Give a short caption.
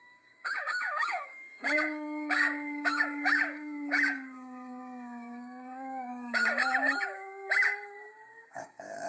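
Miniature schnauzer howling along with a howling dog played through a laptop speaker.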